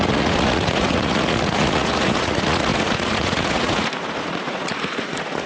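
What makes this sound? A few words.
rain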